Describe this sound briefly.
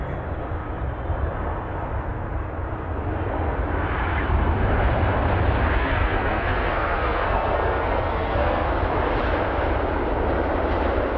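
Boeing 777 jet engines and rushing air.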